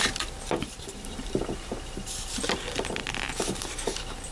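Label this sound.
plastic capsule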